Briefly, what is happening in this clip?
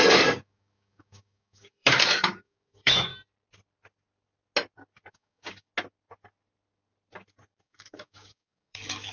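Electric arc welding in short runs on steel: the arc crackles and sizzles, with a steady mains hum under some runs.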